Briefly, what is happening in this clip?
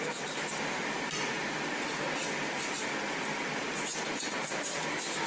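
Kitchen knife shaving and paring a carrot held in the hand: faint, irregular scraping strokes.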